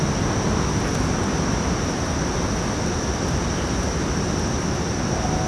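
Crickets chirping as one steady, high-pitched drone, over a low, even rumble of background noise.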